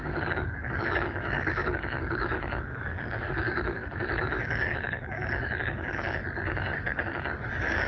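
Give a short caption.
A steady chorus of many calling animals, short calls repeating and overlapping without a break.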